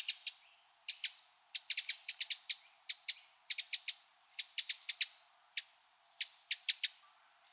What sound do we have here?
Sound effects > Animals
eurasian wren alarm (close)
Eurasian/northern wren alarm call. Recorded from 1.5m distance. Location: Poland Time: November 2025 Recorder: Zoom H6 - SGH-6 Shotgun Mic Capsule
alarm-signal, nature, alarm, forest, northen-wren, alarm-call, bird, wren, field-recording, euroasian-wren, single, call